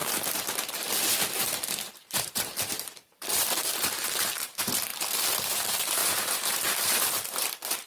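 Clear plastic packaging crinkling as hands handle and fold it, in a continuous rustle with a short break about three seconds in.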